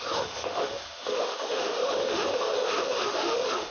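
A ladle stirring and scraping thick soya-chunk masala curry round a coated kadai, in repeated strokes over a frying sizzle. The ground masala is being fried until its raw smell goes.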